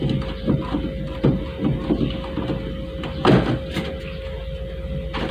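Plastic drain-valve parts under a washing machine's tub being worked by hand: irregular small knocks and clicks as a stiff clip and housing are pried at, with one sharper snap a little past halfway. A faint steady hum runs underneath.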